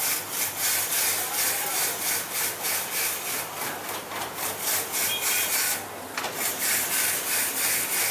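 A block of ice being shaved for a gola: quick, even rasping strokes, about four or five a second, with a brief pause a little past the middle.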